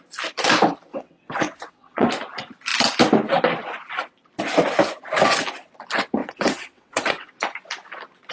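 A cardboard moving box being handled and unpacked: a run of irregular rustling, scraping and crinkling noises.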